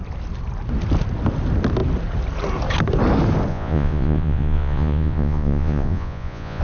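Wind buffeting the microphone over water splashing around a kayak as it is paddled in through small breaking surf, with a louder wash of water about two and a half seconds in.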